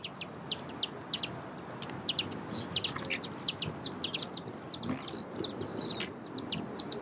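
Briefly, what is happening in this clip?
Broad-tailed hummingbird: a high, shrill, steady trill of the male's wings, fading in and out with short breaks, with many quick sharp chip notes over it.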